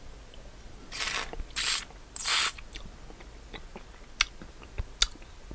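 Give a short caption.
Breath and mouth sounds of a person tasting whisky.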